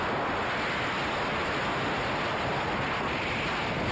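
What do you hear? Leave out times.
Loud, steady wind noise buffeting a body-worn camera's microphone during a tandem skydive, from the open plane door into freefall.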